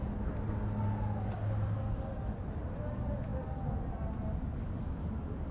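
Road traffic on a busy city street: motor vehicles running past, with a steady low engine hum that fades about one and a half seconds in. Passers-by talk faintly in the background.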